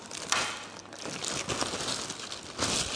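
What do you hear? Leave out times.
Clear plastic packaging crinkling and rustling as it is handled.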